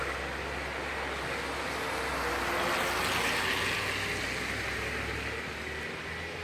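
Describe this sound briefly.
Street traffic on a wet road.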